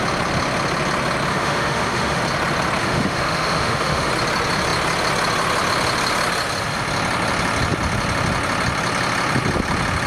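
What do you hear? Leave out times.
A 2007 Ford F750 service truck's diesel engine idling steadily, heard close by.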